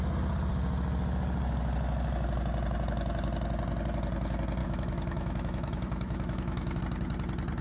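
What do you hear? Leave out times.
Harley-Davidson 103-cubic-inch V-twin idling steadily through Vance & Hines Long Shots exhaust, just after starting.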